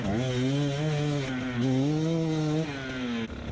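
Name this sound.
motorcycle engine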